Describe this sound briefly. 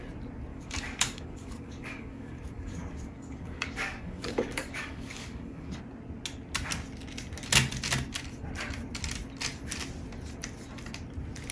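Scattered small clicks and taps of screws and metal parts being handled on an RC car's transmission as the screws are set back into the billet brake mount, with a faint steady hum underneath.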